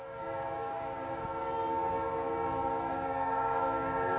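Norfolk Southern diesel locomotive's air horn sounding one long, steady chord of several notes over a low rumble, fading in at the start.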